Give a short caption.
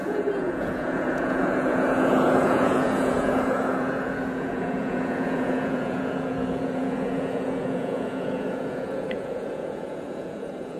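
Ultenic D5s Pro robot vacuum running on thick carpet: a steady motor hum under a whirring brush and suction noise.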